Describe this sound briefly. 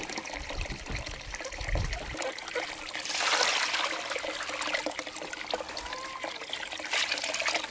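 Steady trickle of running water.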